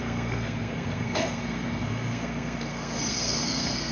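Steady hum and hiss with a constant droning tone, like an open sound system in a pause between recited verses, with one sharp click about a second in and a breathy hiss near the end.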